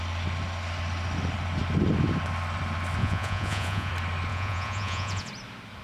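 Steady low mechanical hum, engine-like, that cuts off abruptly about five seconds in. A short rustle comes near the middle, and a few faint high chirps just before the hum stops.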